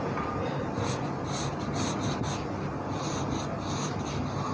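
Charcoal pencil scratching across drawing paper in short, repeated strokes, over a low steady hum, with one light tap about halfway through.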